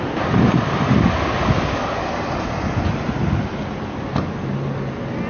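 Outdoor traffic ambience, a steady hiss, with gusts of wind buffeting the microphone about half a second in.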